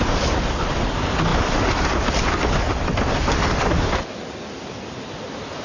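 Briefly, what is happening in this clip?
Loud rushing wind and water, with wind buffeting the microphone and occasional splashing hisses of spray.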